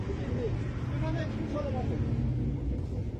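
A moving vehicle's engine and road rumble, heard from inside the vehicle, with indistinct men's voices over it.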